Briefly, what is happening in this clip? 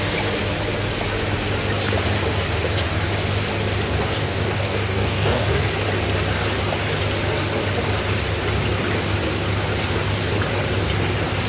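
Steady rush of running, splashing water with a low electrical pump hum under it, typical of water circulating through fish tanks.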